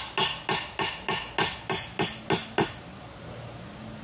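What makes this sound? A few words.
hammering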